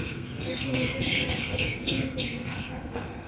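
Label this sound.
bird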